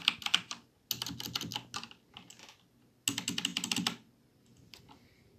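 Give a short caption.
Corsair K68 mechanical keyboard with linear Cherry MX Red switches being typed on.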